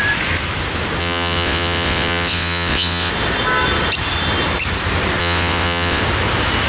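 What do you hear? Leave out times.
Small birds chirping.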